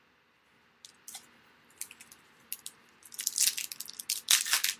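Foil wrapper of a Topps Chrome baseball card pack being crinkled and torn open, after a few light clicks of cards being handled; the crinkling starts about three seconds in and thickens toward the end.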